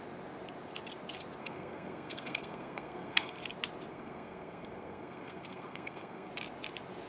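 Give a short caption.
Scattered light clicks and taps of metal tweezers handling small nail swatch tips on a card.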